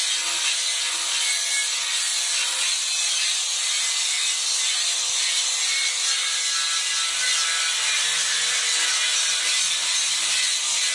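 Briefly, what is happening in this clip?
Electric angle grinder with a sanding pad running steadily against a plastic scooter body panel: a constant motor whine under the scraping of the disc as the old matte black paint is sanded off.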